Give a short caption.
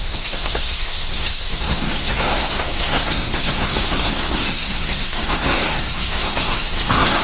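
Spicy Thai shrimp fried rice sizzling in butter in a skillet.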